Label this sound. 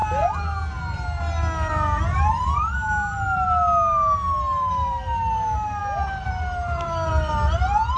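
siren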